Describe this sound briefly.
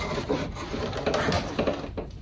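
Drawknife shaving a wooden axe handle clamped in a shaving horse: a series of uneven scraping strokes, each peeling off a shaving.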